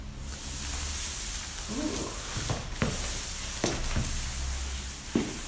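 A steady hiss with a few soft knocks and scuffs, about six of them in the middle of the stretch, as a large jigsaw puzzle is handled and lifted off a marble floor.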